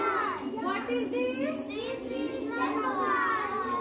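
A group of toddlers chattering and calling out at once, many high voices overlapping without a break.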